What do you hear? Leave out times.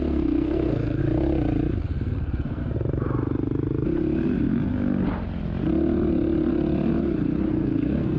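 Dirt bike engine running under throttle, heard from on the bike, its pitch rising and falling as the rider accelerates and eases off.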